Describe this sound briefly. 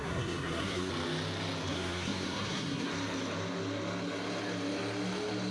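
Monster truck's supercharged V8 running loud and revving as the truck drives across the arena floor, its pitch stepping up and down with the throttle.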